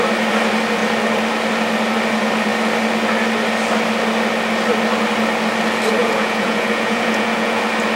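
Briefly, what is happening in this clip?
Steady electrical hum with a low drone and a faint hiss, unchanging throughout: the background noise of running equipment.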